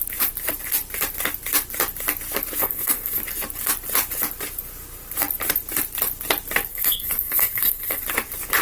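Tarot deck being shuffled by hand: a quick, uneven run of light card clicks and slaps, several a second.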